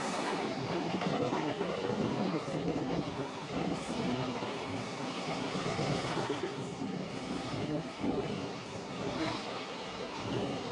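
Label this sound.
freight train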